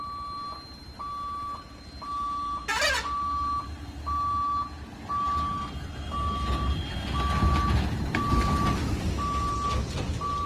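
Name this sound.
level crossing alarm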